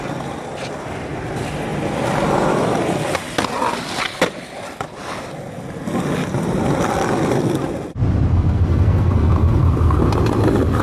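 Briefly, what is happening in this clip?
Skateboard wheels rolling over concrete and asphalt, the rolling noise rising and falling, broken by repeated sharp clacks of the board's tail popping and the board landing. The sound changes abruptly at two cuts between separate takes.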